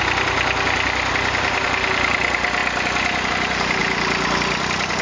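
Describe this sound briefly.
Fordson Dexta tractor engine running steadily under load as the tractor pulls a plough.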